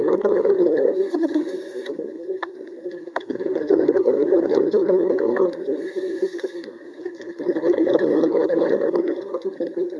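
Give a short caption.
Scuba diver breathing through a regulator underwater.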